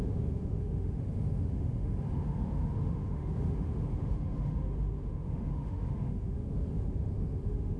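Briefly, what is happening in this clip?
Cabin noise of an Airbus A319-131 on approach, heard from a seat over the wing: a steady loud rumble of airflow with a steady hum from its IAE V2500 engines.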